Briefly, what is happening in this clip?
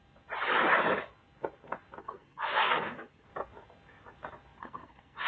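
Freshly sharpened knife blade slicing through a sheet of paper: four short, quiet rustling cuts with small ticks of paper handling between. The edge goes through the paper smoothly after ten strokes on the sharpener.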